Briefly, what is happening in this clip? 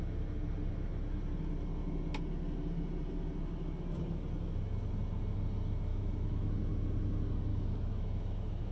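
Diesel engine of a Caterpillar 305D CR mini excavator idling steadily, heard from inside the closed cab with the air conditioning blowing.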